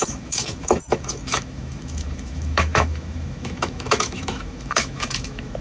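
Small sharp clicks and taps of plastic and metal laptop parts being handled as an iBook G4's memory compartment is opened. A quick flurry comes in the first second and a half, then a few single clicks spaced about a second apart.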